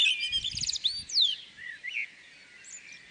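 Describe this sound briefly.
Dawn chorus of songbirds chirping and twittering, many quick overlapping calls.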